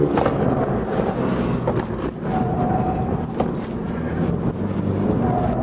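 Toyota GR86's 2.4-litre flat-four engine heard from inside the cabin, its note rising and falling as the car is driven hard through a slalom, with road and wind noise.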